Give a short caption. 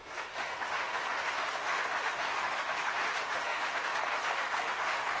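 Audience applauding.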